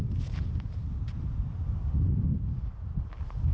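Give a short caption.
Wind buffeting the microphone, a steady low rumble, with a few faint clicks and light footsteps on snow.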